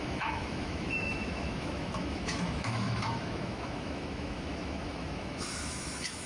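Light metallic clinks and knocks as a steel bar is handled and set into the clamps of a four-sided beam welding machine, over a steady machine hum. Near the end a high hiss starts, with a sharp clunk right at the close.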